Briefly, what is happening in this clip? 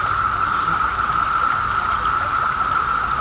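A dense chorus of cicadas makes one steady, unbroken drone over the babble of a shallow rocky stream.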